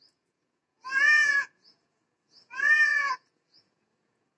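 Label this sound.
cat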